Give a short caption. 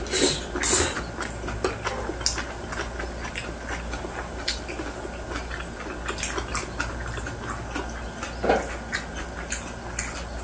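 Two people eating braised pork back ribs: chewing, slurping and sucking meat off the bones, with scattered light clicks of chopsticks and dishes, over a steady low hum.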